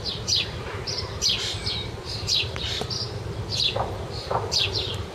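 Small birds chirping: short, high chirps repeated every half second or so, with one faint click about midway.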